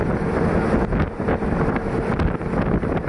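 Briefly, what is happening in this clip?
Wind rushing over the microphone of a camera carried in a moving vehicle, a loud steady rumble with road noise under it.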